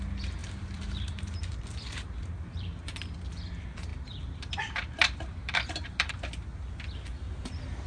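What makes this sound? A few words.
soda fizz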